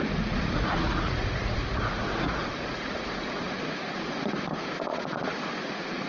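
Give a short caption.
Shallow rocky creek running steadily, with scattered sharp clacks and knocks of stones being moved in the water and a few short low sloshing rumbles.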